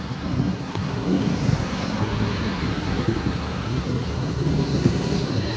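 Diesel train engine running with a steady drone as the train approaches slowly. A faint high whine joins in about four and a half seconds in.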